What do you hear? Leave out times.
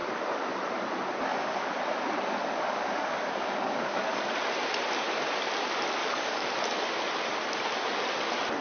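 A fast-flowing river rushing over rocks, a steady even hiss.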